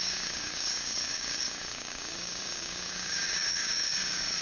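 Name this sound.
power saw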